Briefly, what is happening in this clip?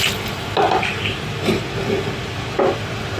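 Water poured into a metal pot of raw meat chunks.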